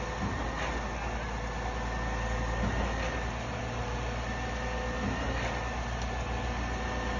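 KCP 24ZX truck-mounted concrete boom pump running under load, with a steady engine and hydraulic drone and faint knocks every second or two.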